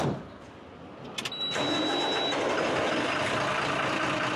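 Heavy diesel lorry engine starting: a few clicks, then it catches about a second in and settles into a steady idling clatter. A short high beep sounds as it starts.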